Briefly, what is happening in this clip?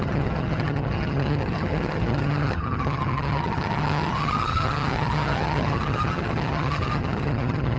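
Loud, steady rushing noise of traffic and wind on a handheld camcorder's microphone.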